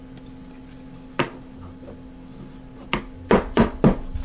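A few sharp taps and knocks of a rigid plastic card holder (top-loader) being handled against the desk: one about one and a half seconds in, then four quick ones close together near the end.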